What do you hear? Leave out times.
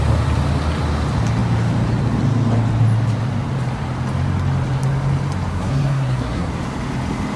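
Road traffic: a steady low rumble of passing motor vehicles, with engine hums that rise and fall slowly.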